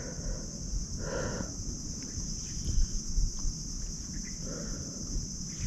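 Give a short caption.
Steady high-pitched insect drone with a few faint short calls.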